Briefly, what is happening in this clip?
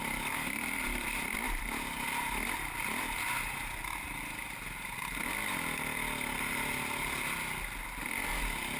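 Off-road motorcycle engine revving up and down over and over through gear changes and throttle blips, with a few sharp knocks from the rough trail.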